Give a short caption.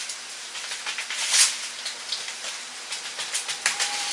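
Nylon tent rainfly rustling and swishing irregularly as it is pulled over the tent and fitted.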